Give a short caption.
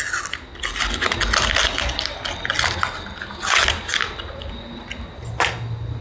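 Irregular crackles and clicks of an H4 headlight bulb's plastic-and-cardboard packaging being handled close to the microphone, with a few sharper snaps among them.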